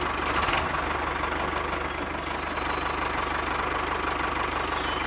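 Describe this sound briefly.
A steady engine-like running sound with a low hum.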